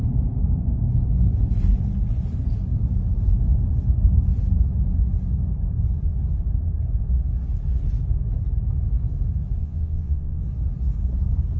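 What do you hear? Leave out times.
Low, steady rumble of a car in motion heard from inside the cabin: engine and tyre road noise.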